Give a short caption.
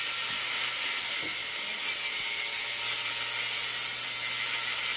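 Handheld angle grinder cutting a metal bar.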